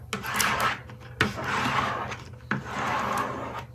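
Plastic squeegee scraping over transfer tape on a plastic bucket in three long strokes, each starting with a small click, pressing a vinyl decal down so it sticks before the tape is peeled away.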